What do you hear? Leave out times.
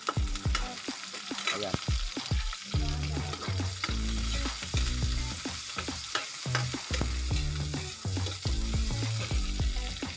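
Sliced onions sizzling in hot oil in a wok, with a metal ladle scraping and clicking against the pan as they are stirred.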